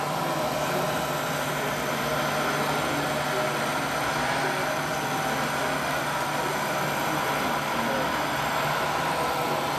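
Steady mechanical whine of the hydraulic pump on a radio-controlled Liebherr 960 scale excavator as it works its boom and bucket.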